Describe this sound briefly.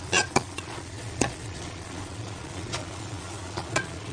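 Metal ladle stirring cabbage curry in a large steel pot: soft, scattered scrapes and clinks of the ladle against the pot.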